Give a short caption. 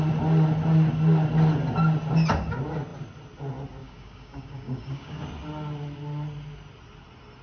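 Roll-off garbage truck's diesel engine running with a steady drone while it handles a steel roll-off bin.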